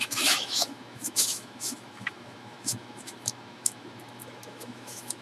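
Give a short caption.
Gloved hands handling a cardboard jersey box.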